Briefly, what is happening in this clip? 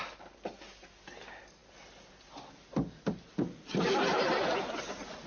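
Scattered knocks and clunks from a mechanic working under a car.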